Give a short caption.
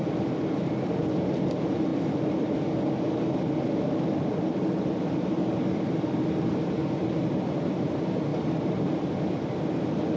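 A Jaguar driving at a steady speed: a continuous engine drone with road and tyre noise.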